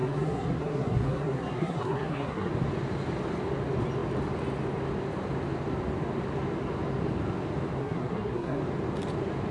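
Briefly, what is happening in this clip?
Ship machinery running in a steady low drone, with a few held low tones that do not change.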